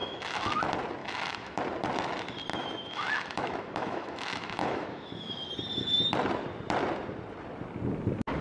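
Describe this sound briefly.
Fireworks going off.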